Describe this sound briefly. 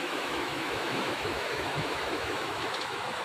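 Sea surf washing and breaking against the rocks below a cliff, a steady rushing noise.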